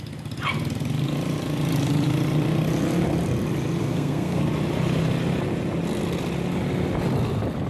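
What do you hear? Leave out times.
Small motorcycle engine running under way, its pitch rising and falling in stretches as it speeds up and eases off. A few short sharp sounds are scattered through it.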